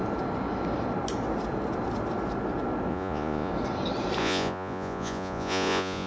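Utility knife blade working at brass inlay pieces set in a walnut plate: a sharp click early, then two short scrapes about four and five and a half seconds in, over a faint steady hum.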